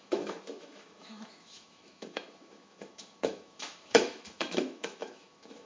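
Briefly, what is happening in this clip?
Flat plastic soccer ball being kicked with a bare foot and bouncing on a hard stone floor, with bare feet slapping the floor: an irregular run of sharp thuds and slaps, echoing in a small room.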